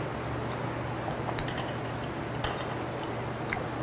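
A few light clicks of metal chopsticks against a plate as raw stingray slices are picked up, spaced about a second apart over a steady low hum.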